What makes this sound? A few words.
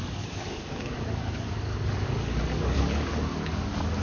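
traffic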